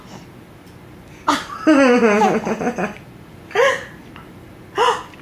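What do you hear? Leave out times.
A baby's short, breathy, hiccup-like laughs.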